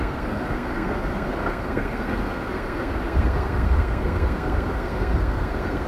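Steady low rumble of a passenger train running away down the line, its coaches rolling on the rails into the distance.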